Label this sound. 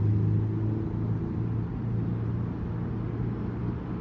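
traffic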